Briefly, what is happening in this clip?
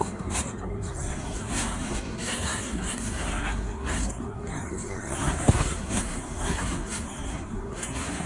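Glossy nylon shell of a Moncler down jacket rustling and crinkling as a hand squeezes and rubs it, with irregular crackles and a couple of louder snaps.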